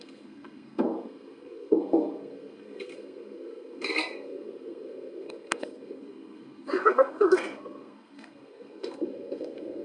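Knocks and bumps from a door and the phone being handled, with two louder thumps a little over a second and about one and a half seconds in and scattered clicks, over a steady low hum.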